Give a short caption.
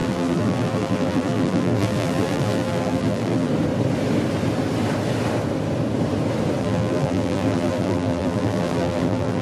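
Ocean surf breaking on the shore, a loud and steady rush of noise.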